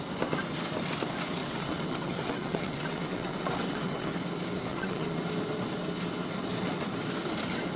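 Cabin noise inside a Boeing 777-200 taxiing: a steady engine and airflow hum with a low drone, and a few light knocks and rattles as the aircraft rolls along the taxiway, the sharpest one near the end.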